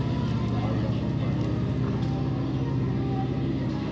Cra., Bogotá, Colombia - Ambiente Iglesia San Tarcisio
In this ambience you can hear the northern part of Bogotá where you can see the traffic of one of the streets and the busiest race in the Cedritos neighborhood in front of the church.
Región Andina, Colombia, 12 May 2021